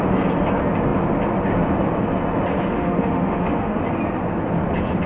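Steady road noise of a car driving at highway speed, tyre and wind noise picked up by a dashcam.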